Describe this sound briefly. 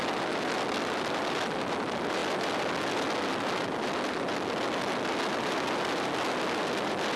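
Steady noise of a motorcycle being ridden at speed: wind rushing over the microphone mixed with engine and road noise.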